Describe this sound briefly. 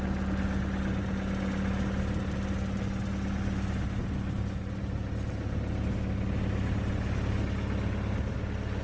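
Bobcat S205 skid steer loader's diesel engine idling steadily.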